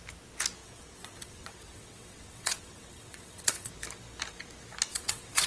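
Sparse, light clicks and taps of metal tweezers and a clear plastic sheet of mini glue dots being handled on a craft table, with a few quick ones together near the end.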